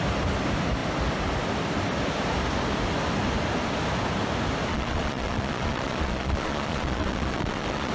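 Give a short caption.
Ocean surf breaking and washing up a sandy beach: a steady, unbroken rush of noise with a few slightly louder swells. Wind buffets the microphone underneath, adding a low, fluttering rumble.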